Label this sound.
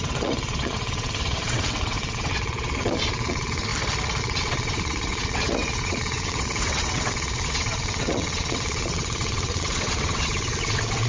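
electric motor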